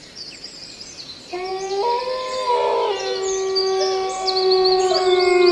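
Several drawn-out howls overlapping, starting about one and a half seconds in. Each holds a steady note at its own pitch, and one falls away in pitch near the end. Birds chirp briefly and repeatedly above them.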